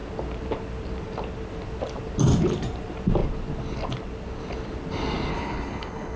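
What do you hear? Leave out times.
Close-miked chewing of a mouthful of grilled steak: soft wet mouth clicks and smacks, with a few sharper clicks.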